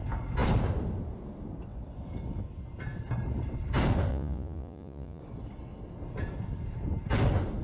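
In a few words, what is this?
naval gun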